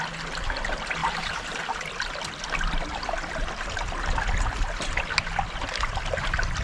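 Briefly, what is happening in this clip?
Brook water trickling and running steadily, with several short knocks and clicks scattered through.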